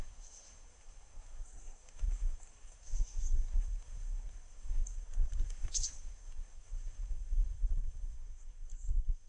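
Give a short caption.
Small birds chirping and calling in short, scattered phrases, some as rapid runs of high repeated notes, over a steady low rumble of wind.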